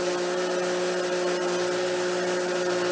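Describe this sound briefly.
Stick welding arc crackling and hissing over the steady drone of an engine-driven Miller Trailblazer 302 welder-generator held at welding speed while the bead is run.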